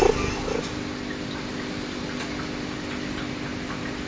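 A domestic cat purring softly, with a couple of short cat calls in the first second.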